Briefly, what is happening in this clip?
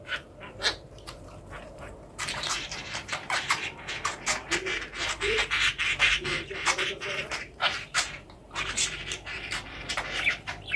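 Budgerigars chattering.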